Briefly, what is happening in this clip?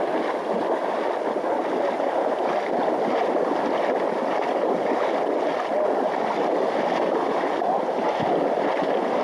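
Shallow river water sloshing and splashing around wading legs over the steady rush of a fast riffle.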